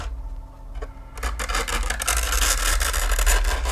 Sound effects > Human sounds and actions
Fingernails on chalkboard.